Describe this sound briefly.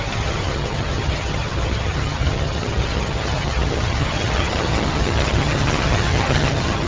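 Heavy rain falling steadily.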